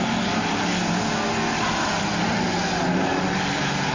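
Several banger racing cars' engines running together on the track, their notes rising and falling as the cars accelerate through the bend.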